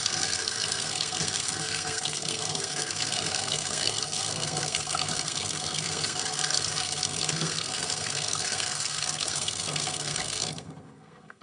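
Faucet running steadily into a wash basin, then turned off about ten and a half seconds in, the water tailing off over a second or two with one last small splash.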